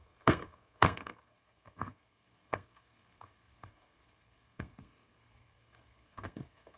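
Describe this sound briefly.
Heart-shaped naphthalene mothballs crushed under a gloved fingertip against a hard surface: a string of sharp, separate crunches and taps.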